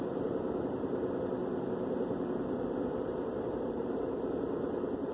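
A steady low mechanical drone with a faint hiss over it, with no breaks or distinct events.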